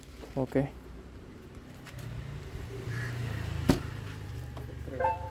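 Ola S1 Pro electric scooter's seat being shut over its storage trunk, latching with one sharp click about four seconds in, over a low steady hum.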